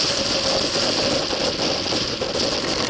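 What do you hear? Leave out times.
Motorcycle engine running hard at track speed with wind rushing over the bike-mounted camera's microphone.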